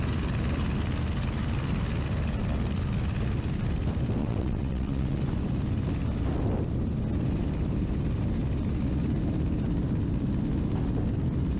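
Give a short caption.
Aeronca Champ light plane in flight: its single piston engine and propeller give a loud, steady drone, with the hiss of rushing air over it.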